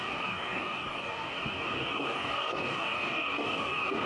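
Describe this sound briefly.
Taiwan Railways EMU800 electric multiple unit pulling out and gathering speed, its traction motors giving a steady whine while the wheels click over rail joints.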